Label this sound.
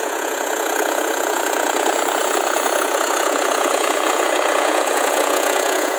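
tractor engine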